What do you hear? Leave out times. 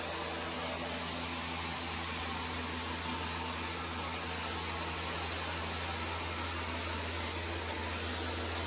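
Carpet extraction equipment running.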